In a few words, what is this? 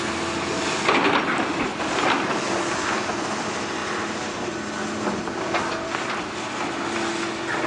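excavator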